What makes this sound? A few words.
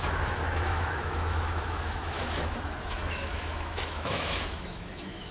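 vehicle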